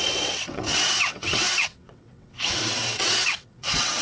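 Milwaukee cordless drill with an extension drilling pilot holes through a template into HDPE plastic blocks. It runs in about five short bursts, each with a steady high whine, stopping between holes.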